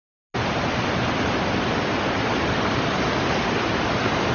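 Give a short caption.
Water of a tall waterfall pouring down.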